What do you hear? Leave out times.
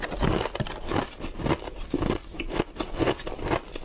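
Close-miked chewing and crunching of reshaped ice, compacted shaved ice dusted with matcha powder, breaking into powdery, slushy bits. The crunches come in a quick, continuous crackle throughout.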